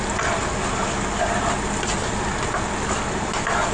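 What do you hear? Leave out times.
Wooden spatula stirring chunks of fried tempe and chicken liver and gizzard in a wok, clicking and knocking against the pan at irregular moments over a steady low sizzle.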